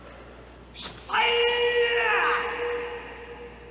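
A karate kiai: the athlete's single loud, drawn-out shout during a kata, falling in pitch as it ends, with a short sharp burst just before it.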